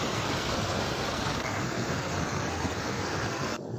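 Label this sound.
weir water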